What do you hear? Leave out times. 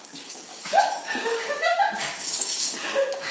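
Dogs whining and whimpering in short high glides, the excited sound of dogs greeting their owner after a long time apart.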